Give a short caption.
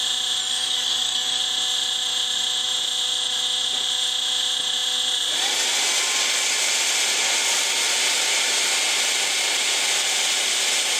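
Leaf blower running steadily, blowing air into a homebuilt turbocharger turbojet with a steady mix of whining tones.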